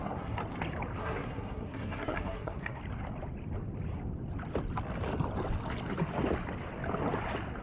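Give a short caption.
Water splashing and sloshing against a fishing kayak's hull as it moves across the swell, with wind buffeting the microphone.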